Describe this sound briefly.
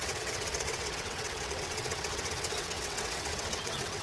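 16mm-scale garden railway train running along the track with a rapid rhythmic clatter of wheels on rail.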